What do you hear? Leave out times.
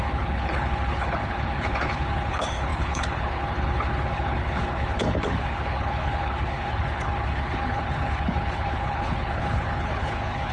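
Tractor engine running at idle with a steady thin whine.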